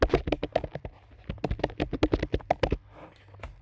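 Computer keyboard typing: a quick run of key clicks, about a dozen and a half keystrokes, that stops a little before the end.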